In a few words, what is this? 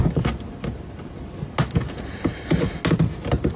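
cable connector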